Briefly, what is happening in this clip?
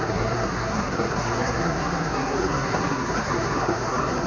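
XPT diesel power car running as it rolls slowly by.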